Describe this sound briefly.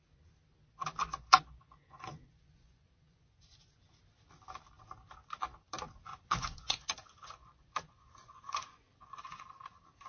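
A light switch being pulled out of a plastic electrical box by gloved hands: scattered clicks, clinks and scrapes of the switch's metal strap and screws against the box.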